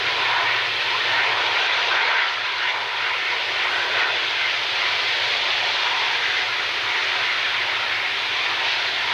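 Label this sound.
jet engine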